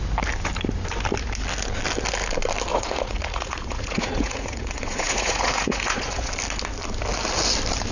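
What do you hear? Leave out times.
Close-up mouth sounds of chewing a mouthful of tender beef and rice, with occasional sharp smacks.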